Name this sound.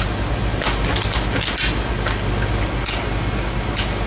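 eating sounds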